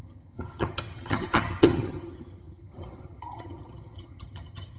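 A baby-formula tin and its scoop clatter as powder is scooped and the tin is closed: a run of knocks and scrapes over about a second and a half, the loudest near two seconds in, then a few light clicks.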